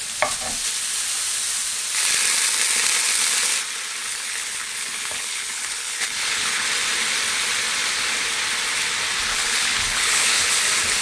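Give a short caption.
Sliced onion and julienned carrots frying in oil in a nonstick pan, stirred with a wooden spatula that clicks and taps against the pan.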